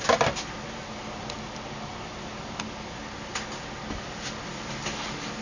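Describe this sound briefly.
Scattered knocks and clicks of a hard plastic caliper case being set down and opened on a workbench, over a steady low hum of room noise.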